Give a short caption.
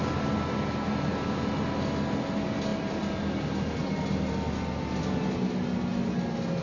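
VMZ-5298.01 trolleybus heard from inside the passenger cabin while under way.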